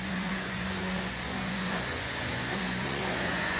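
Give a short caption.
Pressure washer spraying water over a locomotive's diesel engine, a steady hiss of spray with an engine hum underneath.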